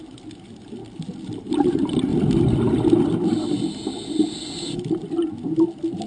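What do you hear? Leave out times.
A scuba diver breathing through a regulator underwater.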